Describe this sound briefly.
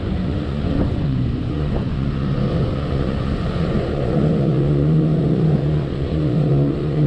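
Motorcycle engine running while riding in traffic.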